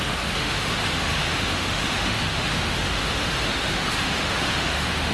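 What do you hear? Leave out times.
Rain falling steadily: an even hiss of rain on surfaces that keeps the same level throughout.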